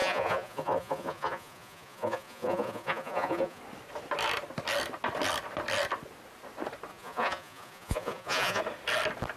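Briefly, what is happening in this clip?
Small hand ratchet clicking in short, irregular runs as 5 mm hex screws are backed out of a motorcycle fork lower.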